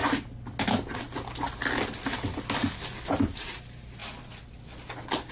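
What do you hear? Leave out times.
Plastic wrapping on a box of trading cards being torn and crinkled, in irregular crackles, while the card packs inside are handled.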